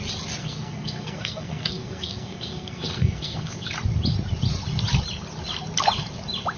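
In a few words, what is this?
bird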